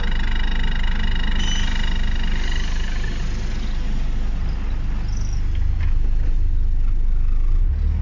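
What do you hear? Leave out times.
Scania OmniCity city bus heard from inside.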